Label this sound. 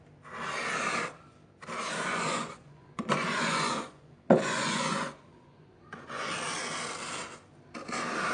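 spoon scraping frost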